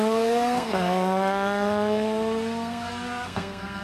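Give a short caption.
Rally car engine accelerating hard away from a standing start.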